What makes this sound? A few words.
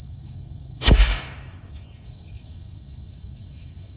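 rifle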